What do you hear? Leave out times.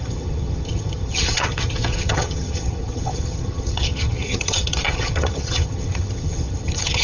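Pages of a paper CD booklet being turned and handled.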